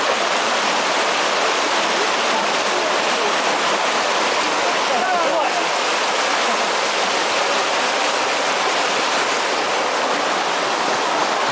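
Shallow mountain stream rushing over rocks: a steady, even rush of water.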